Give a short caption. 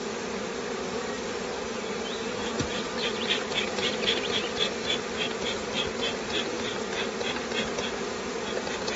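Honeybees buzzing around an open hive: a steady, even, low hum from many bees.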